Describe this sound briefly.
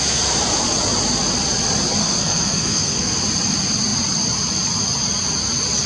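Steady chorus of insects in the forest canopy.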